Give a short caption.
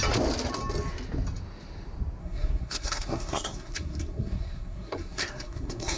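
Loose scrap metal being handled.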